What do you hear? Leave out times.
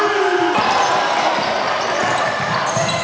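Basketball game in a gymnasium: a basketball bouncing on the hardwood court amid shouting voices of players and spectators, echoing in the large hall.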